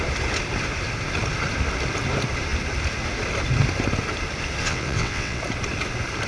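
Steady rush of wind and water from a Prindle 18-2 catamaran sailing fast over choppy water, with wind rumbling on the camera microphone.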